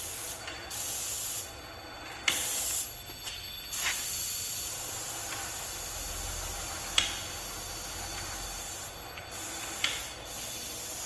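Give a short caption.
Airless paint sprayer with a 211 tip spraying paint onto a metal railing: a steady spray hiss that cuts out and restarts briefly many times between passes. A few sharp clicks are heard along the way.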